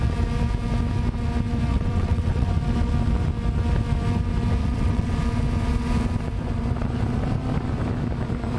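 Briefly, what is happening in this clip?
Quadcopter drone's motors and propellers running with a steady buzzing hum, heard from the camera on board.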